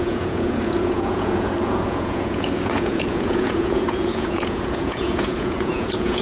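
Close-miked chewing of a mouthful of Caesar salad: scattered small crunches and wet mouth clicks, over a faint steady low hum.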